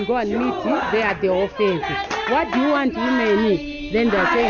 a meeting with representatives from seven of the DMI women groups in their regular meeting place in Chipata/ Lusaka. The women sing and dance community awareness in songs about women empowerment, HIV/ AIDS or childcare.
Lusaka Province, Zambia